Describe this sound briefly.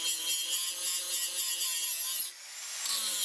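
Handheld angle grinder with an abrasive disc grinding rusty blade steel. The motor's whine sags under load and rises again.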